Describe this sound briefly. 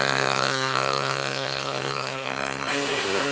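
Merco 61 two-stroke glow engine of an RC speed boat running at speed, getting louder and fading again several times as the boat passes near and away.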